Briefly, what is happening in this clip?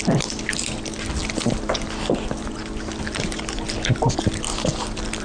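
Several dogs chewing popcorn: irregular, quick crunches and mouth clicks, some sharper than others, over a faint steady hum.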